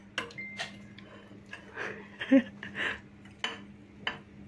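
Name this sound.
cutlery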